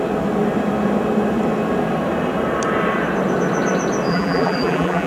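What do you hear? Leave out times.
Boeing 767-300 twin-engine jet airliner's engine noise, a steady low sound that grows slowly louder as it rolls along the runway just after touching down.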